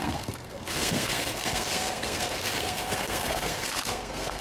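Plastic grocery bags rustling and crinkling as they are handled, with a louder rustle about four seconds in as a bag is swung.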